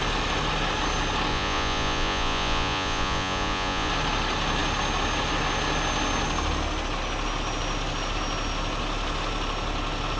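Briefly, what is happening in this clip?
Heavy rotator tow truck's diesel engine running steadily, with a faint high whine above it.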